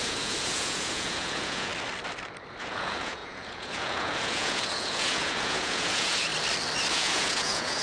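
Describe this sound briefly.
Radio-controlled model airplane in flight, heard from its onboard camera: loud, steady rushing of air and motor noise, with a thin high whine that comes and goes.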